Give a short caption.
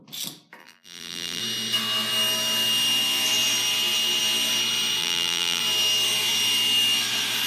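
A few knocks of a wooden board being handled on a workbench.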